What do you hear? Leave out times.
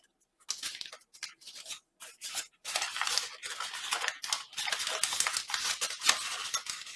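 Paper crinkling and rustling as a folded origami model is creased and shaped by hand. It comes in irregular crackly bursts with short pauses between them.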